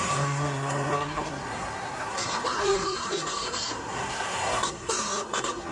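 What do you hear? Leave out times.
Lorries in a passing convoy sounding their truck horns.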